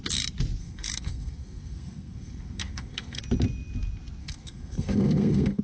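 Ratchet driving a cap-type oil filter wrench, clicking in short bursts as a new oil filter is tightened. Scattered light metal clinks follow as the tool comes off, and a louder muffled rustle lasts about a second near the end.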